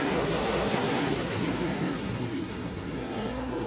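A pack of dirt-track modified race cars running at full throttle just after the green flag, several V8 engines overlapping and rising and falling in pitch as the cars accelerate through the turn. The sound eases slightly near the end.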